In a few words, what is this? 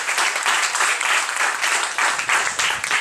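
crowd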